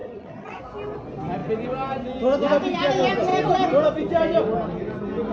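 Indistinct chatter of several people talking at once, louder from about halfway through.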